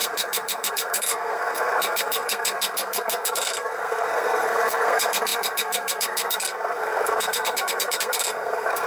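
Hand hammer striking a hot steel knife blank on an anvil while forging the blade: rapid runs of blows, each about two seconds long with short pauses between, over a steady background roar.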